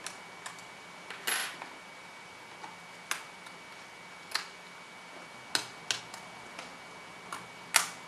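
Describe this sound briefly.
Sparse, irregular small clicks and taps, about a dozen over the stretch.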